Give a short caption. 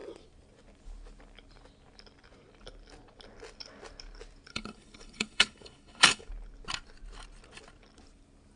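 A person chewing and biting into sweet potato with kimchi, with repeated crunchy bites.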